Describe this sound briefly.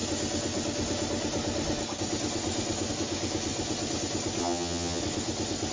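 Automatic wall-painting machine running.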